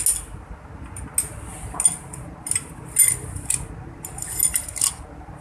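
Steel push rods clinking against each other and the engine as they are drawn out of a tractor engine one by one and bunched in a hand: a string of light metallic clicks and clinks, coming in small clusters.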